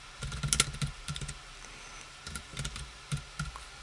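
Typing on a computer keyboard: a run of faint key clicks in two bursts, the second starting about two and a half seconds in.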